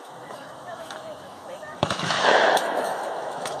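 A single black-powder shotgun shot about halfway through: a sharp crack followed by a long noisy tail of about a second and a half.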